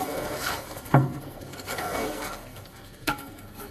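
Steel spoon stirring a thin, watery curry in a metal pot, with liquid swishing and two sharp clinks of the spoon against the pot, about a second in and again after three seconds.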